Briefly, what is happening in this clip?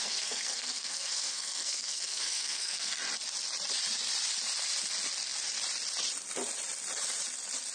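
Pumpkin flowers in rice batter sizzling as they shallow-fry in oil in a pan, with a few faint scrapes of a spatula turning them.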